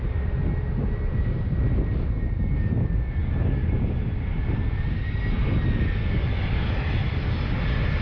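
Airbus A320 jet airliner on final approach with its gear down, passing low overhead. Its engines make a steady rumble with a thin high whine, and the sound grows gradually louder.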